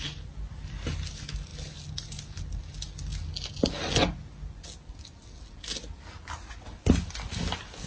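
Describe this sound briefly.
High-heeled boots stamping and grinding on soft food and paper over a wooden floor: irregular squishing, crunching and paper crinkling, broken by sharp heel clacks on the boards.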